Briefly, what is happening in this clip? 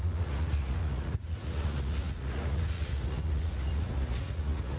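Freight train rolling past close by, its lumber-loaded centerbeam flatcars giving a loud, steady, deep rumble of steel wheels on the rails.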